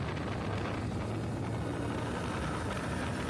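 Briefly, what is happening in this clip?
Wind rushing over the microphone of a moving motorcycle, with the engine running steadily underneath.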